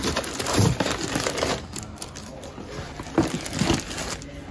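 Plastic bags and bubble wrap crinkling and rustling in a cardboard box as a parts bag is handled, in two spells with a few sharp crackles, the second starting a little past the middle.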